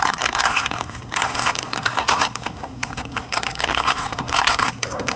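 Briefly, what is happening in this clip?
Dino Barrel twisty puzzle being scrambled by hand: a rapid, irregular run of plastic clicks and clacks as its corner pieces are turned, with a few louder clacks among them. The pieces turn freely without catching.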